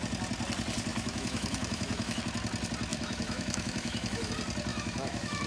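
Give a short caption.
A small engine running steadily at low speed, with a fast, even chugging beat.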